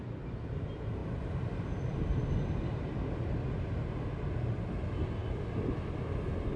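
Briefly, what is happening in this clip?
Steady low rumble of distant engines with a constant low hum, under a hiss of outdoor background noise.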